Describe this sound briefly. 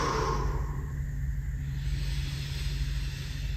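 A person breathing during a stretch.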